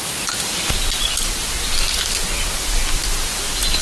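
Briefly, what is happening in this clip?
Jungle ambience with small birds chirping faintly and sharp clicks here and there.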